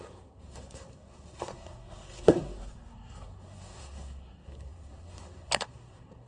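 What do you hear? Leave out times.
Packaging handled by hand: a cardboard box, paper inserts and a cloth dust bag rustling and crinkling, with scattered sharp taps and clicks.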